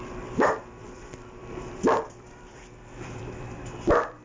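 Small dogs barking: three single sharp barks, spaced about one and a half to two seconds apart.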